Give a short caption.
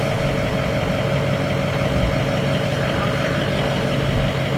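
Engines idling.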